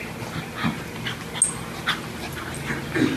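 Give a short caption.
Two small dogs, a Morkie and a Schnauzer, play-wrestling and making short, irregular whimpering play noises and scuffles.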